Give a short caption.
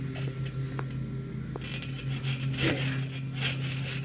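Wrestlers moving and landing on a trampoline: irregular thuds, scrapes and creaks from the mat and springs, over a steady low hum.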